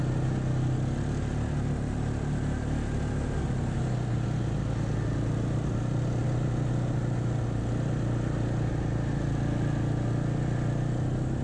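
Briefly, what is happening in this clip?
ATV engine running steadily at cruising speed on a dirt trail, a constant low drone with a steady pitch.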